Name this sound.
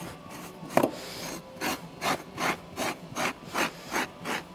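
pumice stone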